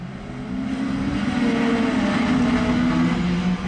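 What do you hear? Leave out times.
A pack of road-going saloon cars racing around a short oval tarmac track.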